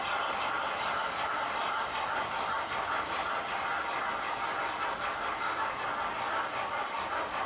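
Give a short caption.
Several metal model trains running at once: a steady rattling whir of the locomotives and cars rolling over the track, with a faint low hum underneath.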